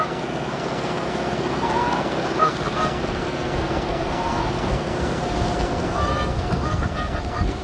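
Canada geese honking in short calls several times, over the steady hum of the boat's motor. Wind rumbles on the microphone from about two and a half seconds in.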